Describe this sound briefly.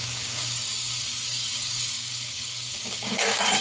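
Onions frying in bacon fat in a cast iron skillet, a faint steady sizzle.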